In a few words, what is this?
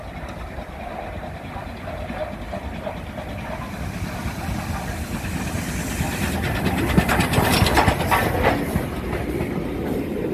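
steam train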